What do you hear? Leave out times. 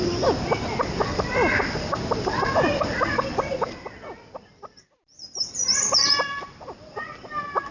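Chukar partridge clucking: a long, rapid run of short chuk-chuk calls over a steady high whine.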